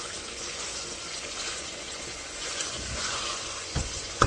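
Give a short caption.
Minced meat and spinach sizzling in a metal pot as it is fried dry, with the last of its moisture cooking off, stirred with a wooden spoon that scrapes and clicks against the pot.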